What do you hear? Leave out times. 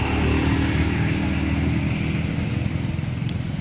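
A motor vehicle's engine running steadily.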